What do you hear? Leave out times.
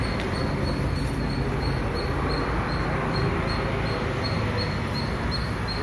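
Outdoor rooftop ambience: low wind rumble on the microphone, with birds calling and a steady, fine, high-pitched ticking throughout.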